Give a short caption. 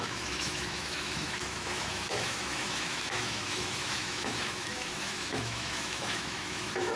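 Sliced onions and chopped tomatoes sizzling in hot oil in a pan, with a steady frying hiss. A stirring utensil scrapes and knocks against the pan in irregular sharp clicks as the mixture is stirred.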